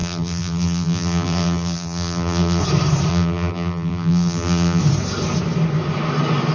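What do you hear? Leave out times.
Xenon CDGT 720 cordless grass trimmer with a circular blade running steadily and cutting grass, with motorcycle traffic passing on a road.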